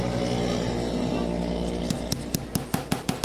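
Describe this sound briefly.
A steady low mechanical hum.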